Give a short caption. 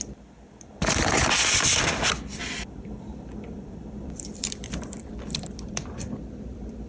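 Small plastic parts and wiring being handled and fitted on a 1:18 scale RC crawler chassis: sharp plastic clicks and snaps here and there, with stretches of rustling and scraping between them.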